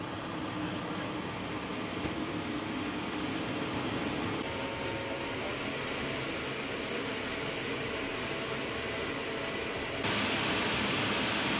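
Homemade butane jet engine, fed air by an electric leaf blower, running as a steady loud rushing noise. It changes abruptly twice and is louder and hissier near the end.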